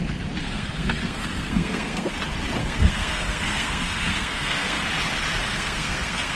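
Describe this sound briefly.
Wind buffeting the microphone over a steady hiss of sled runners gliding on groomed snow as the dog sled is pulled at speed.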